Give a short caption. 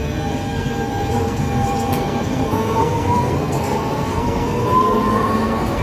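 Carris 500-series Siemens-DÜWAG articulated tram passing close by, a low rumble under an electric whine from its drive that rises slowly in pitch as it picks up speed.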